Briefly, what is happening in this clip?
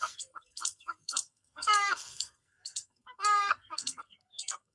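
Hen clucking.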